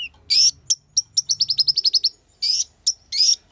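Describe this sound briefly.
Crimson sunbird (kolibri ninja) singing non-stop: short, sharp downslurred notes alternating with fast, high, buzzy trills, with a faint low hum underneath.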